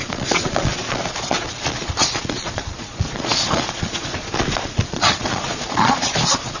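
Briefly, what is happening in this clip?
Russian toy terrier puppies snuffling and scrambling about on a bed, with the bedding rustling under them: many short, irregular soft noises.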